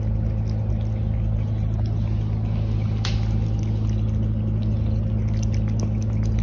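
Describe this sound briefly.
A cat eating wet food from a ceramic bowl on the floor.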